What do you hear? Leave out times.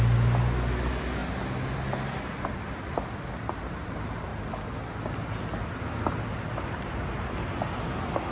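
City road traffic noise, a steady hum of passing vehicles.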